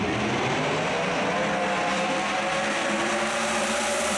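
Two drag radial race cars launching off the line together and accelerating at full throttle, the engine note climbing steadily in pitch as they run down the track.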